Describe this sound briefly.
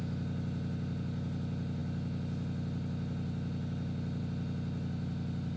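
2008 Range Rover Sport Supercharged's 4.2-litre supercharged V8 idling after a cold start, heard at the stock exhaust tailpipes.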